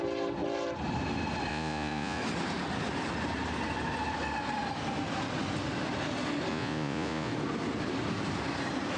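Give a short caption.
BNSF GE ES44C4 diesel locomotives approach and pass.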